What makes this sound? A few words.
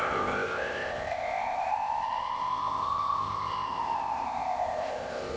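siren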